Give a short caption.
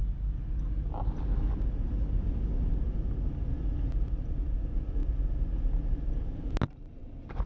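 Four-wheel-drive's engine running at low speed, a steady low rumble heard from inside the cabin as it rolls slowly along.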